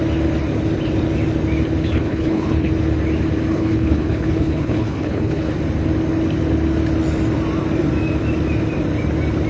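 An engine running steadily: an even low hum with one constant tone, unchanging throughout.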